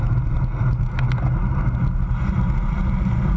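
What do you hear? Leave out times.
Steady low wind rumble buffeting the microphone of a road bicycle moving at racing speed, around 19 to 27 mph, with tyre and road hum underneath.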